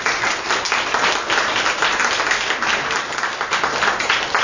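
Audience applauding: many hands clapping at once, at an even level throughout.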